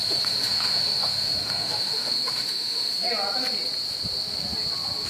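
Crickets chirring in a steady, unbroken high drone. A brief voice sounds about halfway through, and a few sharp clicks, the loudest near the end.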